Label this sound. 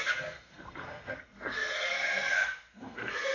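pig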